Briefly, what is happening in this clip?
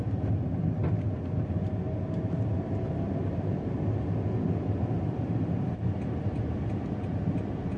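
A car driving slowly, with a steady low engine and road noise heard from inside the cabin.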